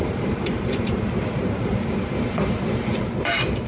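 Metal tools and parts clinking against the stainless-steel mold of a blister packing machine during assembly or disassembly: a few light clicks, then one louder, short metallic clatter about three-quarters of the way through, over a steady low hum.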